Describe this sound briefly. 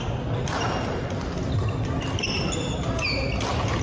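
Badminton court sounds: sharp racket-on-shuttlecock strikes and short squeaks of sports shoes on a wooden floor, heard over background chatter in a large echoing sports hall.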